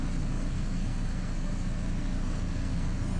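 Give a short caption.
JCB 4CX backhoe loader's diesel engine running steadily, heard from inside the cab. A thin high tone comes and goes, and there are a few short clicks and hisses.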